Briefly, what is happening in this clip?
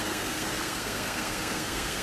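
Steady rushing of the Breitach river's water through its rocky gorge.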